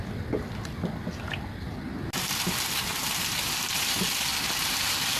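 A few light taps and scrapes of a silicone spatula stirring soup in a pot. About two seconds in, this gives way to the steady hissing bubble of the silkworm pupa soup at a rolling boil.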